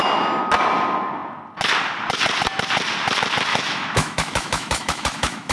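Full-auto Glock 19 in a KPOS carbine kit firing 9mm in rapid bursts. After the first burst, hit steel targets ring. From about four seconds in there is a long string of evenly spaced shots.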